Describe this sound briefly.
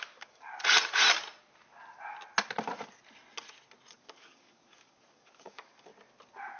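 Cordless drill/driver running in two short spurts.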